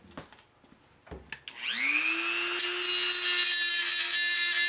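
Dremel rotary tool starting up about one and a half seconds in, its pitch rising to a steady high whine, then grinding out a countersink for a screw head, louder from about three seconds in. A few light clicks come before it starts.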